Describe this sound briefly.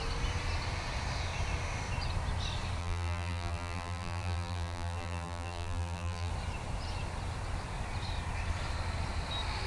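Steady low rumble of wind buffeting the microphone, with faint bird chirps.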